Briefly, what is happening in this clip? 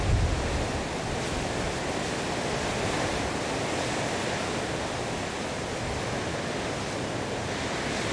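Rough sea breaking on the shore with wind.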